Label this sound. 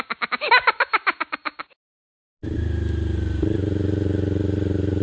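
motorcycle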